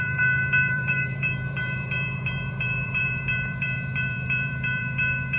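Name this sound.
train horn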